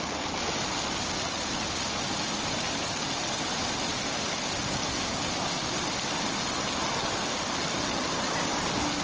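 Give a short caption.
Ground-level splash fountain.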